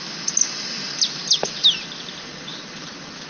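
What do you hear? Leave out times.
Wild birds giving many short, sharp, downward-sliding chirps.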